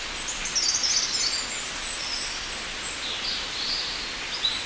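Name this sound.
birds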